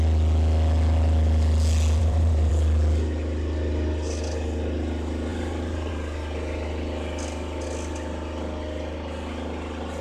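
Engine of a turf spray rig running steadily as it drives across the grass while spraying, with a heavy low rumble that eases back about three seconds in.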